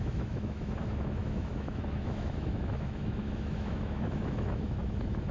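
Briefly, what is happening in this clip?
Small boat running under outboard power: a steady engine hum under heavy wind noise on the microphone and the rush and slap of water against the hull.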